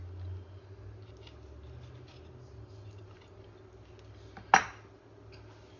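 Kitchen knife cutting softly through roasted red bell pepper on a silicone mat, with faint small ticks, then set down on the wooden cutting board with one sharp clack about five seconds in. A low hum runs through the first three seconds.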